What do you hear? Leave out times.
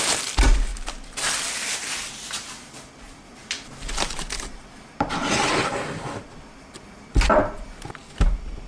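Plastic film wrapped tightly around a head of iceberg lettuce crinkling and rustling as hands handle and unwrap it, with a couple of sharp knocks on the wooden table.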